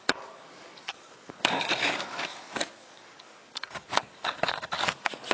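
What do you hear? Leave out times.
Straw bedding rustling and crackling in irregular bursts, mixed with handling noise from a handheld camera, during an assisted calving.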